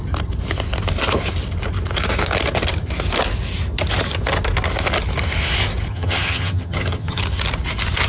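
Paper pages, a small paper sack and a card of a handmade junk journal being handled and turned, rustling and crinkling unevenly, with one sharp click near the end.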